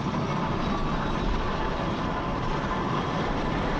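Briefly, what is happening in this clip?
Steam traction engine running across a grass field, its steady working noise mixed with irregular wind rumble on the microphone.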